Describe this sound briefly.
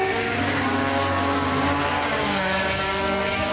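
Car engine accelerating hard.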